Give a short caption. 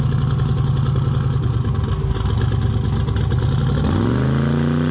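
Twin-turbo 427 cubic-inch LS V8 in a drag Camaro running steadily at the starting line.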